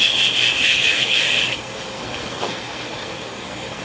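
Paper pages of a book being handled and turned, a short scratchy rustle that stops before halfway through, followed by a faint tick.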